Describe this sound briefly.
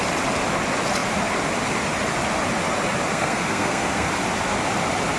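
Fast, silt-laden river water rushing over rocks in shallow rapids: a steady, unbroken rush.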